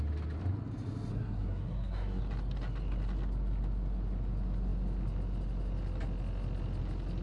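Engine of a 1984 Blue Bird Wanderlodge bus running as it drives slowly, heard from inside the cab: a steady low rumble that settles into a deeper drone about a second in.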